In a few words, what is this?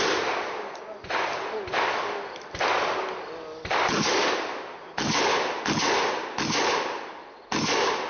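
shotgun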